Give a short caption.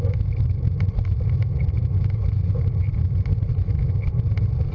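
Steady heavy rumble of wind and road vibration on a handlebar-mounted camera on a moving road bike, with faint scattered clicks and rattles.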